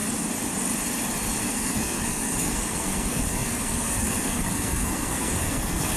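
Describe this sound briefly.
Turbine helicopter running close by with its main rotor turning as it settles on the ground. It is a steady, loud rotor and engine noise with a high turbine whine over it.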